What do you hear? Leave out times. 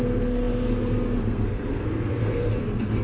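Case tractor's diesel engine running steadily, heard from inside the cab, with light rattles.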